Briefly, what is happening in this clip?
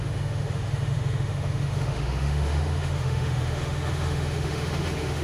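Jeep Wrangler engine running as it crawls over a dirt mound.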